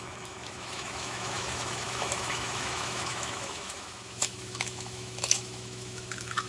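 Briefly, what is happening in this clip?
Food sizzling and frying in a pan while a utensil stirs it, clicking against the pan.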